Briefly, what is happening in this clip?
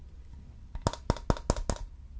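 Pressed eyeshadow being scraped and crumbled out of a plastic palette with a small pointed tool: dry scratching strokes and light clicks against the pans, over a low rumble of hands handling the palette.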